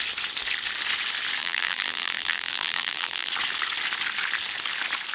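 Egg-dipped, starch-coated cod fillet pieces frying in plenty of hot oil in a frying pan: a steady sizzle with fine crackling.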